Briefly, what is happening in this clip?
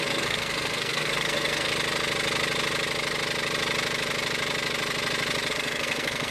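Antique Bumsted and Chandler high-speed steam engine running wide open at about 800 RPM and driving a Johnson & Phillips dynamo, which is putting out voltage.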